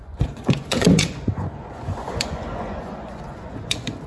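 Hard plastic clicking and knocking as a gloved hand handles a headlight housing and its plastic-welded mounting bracket. A cluster of sharp clicks comes in the first second, then a couple of single clicks over a steady low noise.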